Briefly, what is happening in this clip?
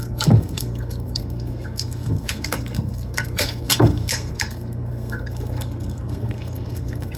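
Wet squelches and smacks of hands rubbing a seasoning paste into a whole raw fish's scored flesh, in irregular short, sharp wet clicks, over a faint steady low hum.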